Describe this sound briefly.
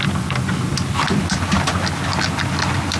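Scattered small clicks and taps of a hand tool and small metal parts on a sailboat's inboard diesel engine as it is put back together after a thermostat fault, over a faint steady low hum.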